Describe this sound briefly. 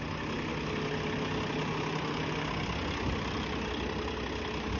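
PACCAR MX-13 inline-six diesel engine of a semi-truck idling steadily, just restarted after its fuel filters were changed and the fuel system bled.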